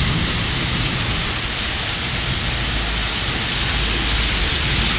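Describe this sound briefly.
Heavy rain pouring onto paving and a parking lot, a steady dense hiss.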